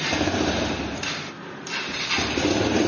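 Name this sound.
motorcycle engine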